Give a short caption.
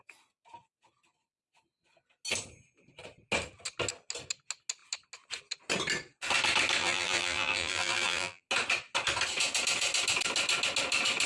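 Metal wrenches and steel motorcycle swingarm parts clinking and rattling as the swingarm is unbolted and pulled apart: a few light clicks.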